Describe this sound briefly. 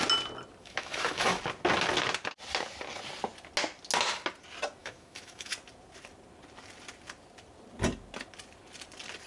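Food-prep handling in a kitchen: plastic packaging and containers rustling and clattering, with frozen blueberries knocking as they are scooped out of a plastic jar.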